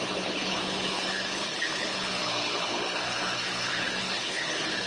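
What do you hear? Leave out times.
Electric angle grinder with a diamond blade grinding thinset off the floor, running steadily under load, its pitch shifting as it is worked.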